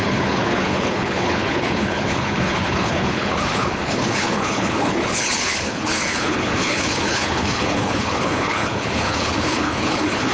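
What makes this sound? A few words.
freight train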